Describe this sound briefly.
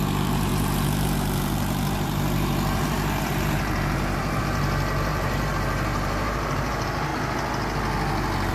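Mahindra 555 DI Power Plus tractor's diesel engine running steadily under load while driving an 8 ft Sonalika rotavator through stubble ground at steady revs.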